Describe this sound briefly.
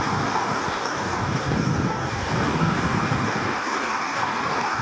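Steady rushing of water pouring from a solar tubewell's discharge pipe into an irrigation channel, pumped by a 15 hp motor, with a continuous low rumble.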